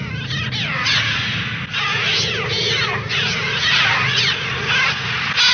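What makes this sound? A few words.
bird flock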